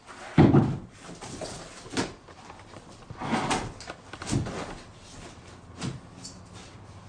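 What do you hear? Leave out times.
Timber floorboards being handled and set down on the floor joists: a string of wooden knocks and clunks.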